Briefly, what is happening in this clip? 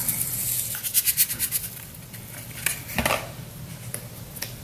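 Raw beef chuck ribs being turned and rubbed by hand in a glass mixing bowl: scattered knocks and clinks of meat and knuckles against the glass.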